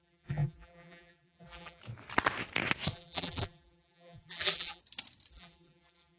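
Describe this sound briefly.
Hands moving paper and cardboard props on a tabletop: a string of uneven clicks, taps and paper rustles.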